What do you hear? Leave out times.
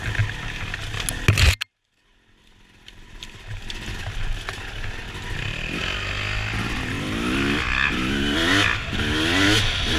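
Dirt bike engine running and revving up and down on a woods trail, with clatter from the ride.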